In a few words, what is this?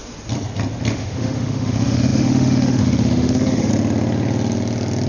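vehicle engine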